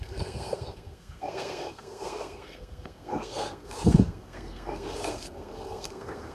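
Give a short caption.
A magnet-fishing rope being hauled in hand over hand.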